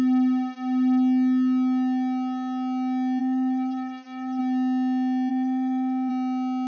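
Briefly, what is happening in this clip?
Two Intellijel Dixie analogue oscillators playing triangle waves at nearly the same pitch, beating against each other.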